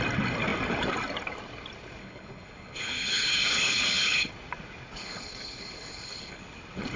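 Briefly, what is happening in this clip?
Scuba regulator breathing heard underwater.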